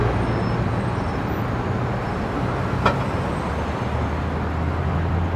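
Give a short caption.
City street traffic: steady noise of passing cars and engines with a low rumble.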